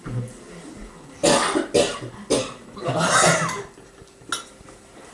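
Two men laughing: three short, sharp bursts about half a second apart, then a longer laugh.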